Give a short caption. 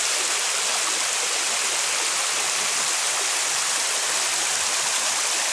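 Small stream of water running and splashing over flat shale rock below a trickling waterfall, a steady hiss.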